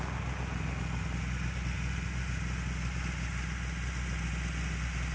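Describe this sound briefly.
Lada VAZ-2101 rally car's four-cylinder engine idling steadily while the car stands stopped.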